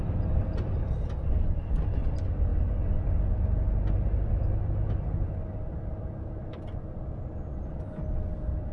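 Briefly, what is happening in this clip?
Volvo FH truck's diesel engine and tyre rumble heard from inside the cab while driving slowly. The sound is a steady low rumble with a few sharp clicks.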